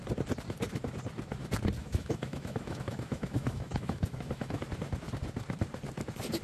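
Hikers' footsteps going down wooden stairs: an irregular run of light knocks of boots on boards, several a second, with one firmer step about one and a half seconds in.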